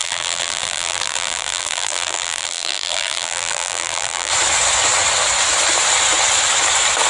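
Shredded cabbage, carrots and peas sizzling in a frying pan with a steady hiss, stirred with a spatula that scrapes across the pan a few times. Two sharp clicks near the end.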